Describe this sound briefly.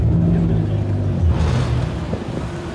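Car engine running at idle.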